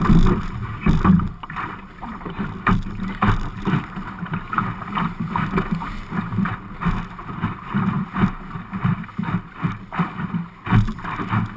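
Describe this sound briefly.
Water rushing and slapping against the hull of an Optimist dinghy sailing through chop.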